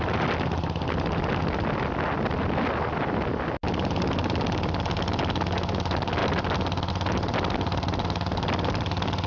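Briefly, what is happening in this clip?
Royal Enfield motorcycle's single-cylinder engine running steadily on the move.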